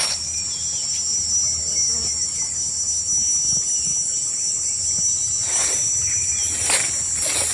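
Insects buzzing in a steady, high-pitched chorus, with a few short rustling sounds in the last three seconds.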